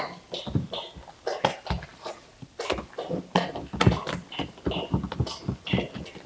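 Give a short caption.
Spatula folding thick cheesecake batter in a stainless steel mixing bowl.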